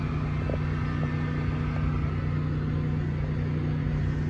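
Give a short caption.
A steady low machine hum made of several held tones.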